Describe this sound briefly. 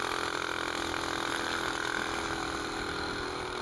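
Mini bike's 212 cc single-cylinder engine with an aftermarket pipe running while being ridden.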